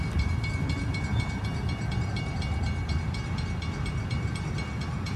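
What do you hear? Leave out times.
Freight train cars rolling past in a steady low rumble, with a steady high ringing tone over it.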